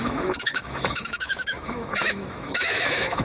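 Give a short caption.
An owl making high-pitched chittering, squeaky calls in several short bouts, with a hissing call among them, while a finger scratches its head.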